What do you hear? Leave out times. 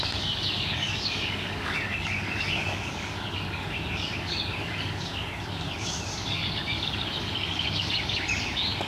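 Several small birds singing in the surrounding trees, a steady chorus of overlapping chirps and short whistled phrases, over faint background hiss.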